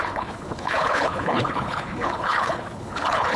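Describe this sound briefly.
Hot tub water sloshing and gurgling in uneven surges as a person stays submerged under the surface.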